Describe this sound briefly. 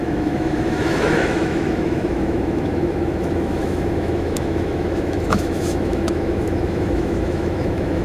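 Car driving slowly: steady engine and tyre noise.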